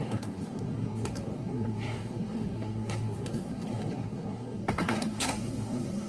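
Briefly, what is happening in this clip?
Cafe work sounds: a steady machine hum under scattered clicks and knocks of cups, utensils and cupboard doors.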